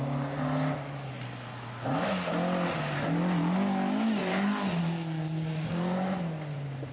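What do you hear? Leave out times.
Rally cars, Subaru Imprezas among them, driven hard past on a gravel stage, engines revving up and down through the gears.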